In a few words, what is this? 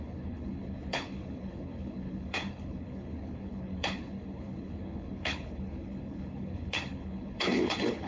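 metronome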